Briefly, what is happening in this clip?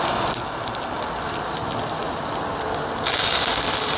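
Beef burger patties sizzling and crackling on a charcoal grill grate, the hiss swelling louder several times as fat drips onto the hot coals.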